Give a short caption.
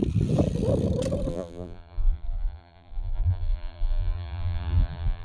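Wind buffeting the camera microphone: a fluctuating low rumble.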